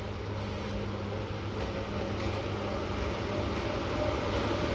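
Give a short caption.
EP1M AC electric locomotive pulling away with a passenger train and passing close by: a steady electric hum with a higher tone that rises slightly in pitch as it gathers speed, growing louder as it draws near.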